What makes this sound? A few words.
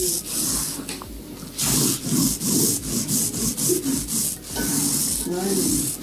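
rubbing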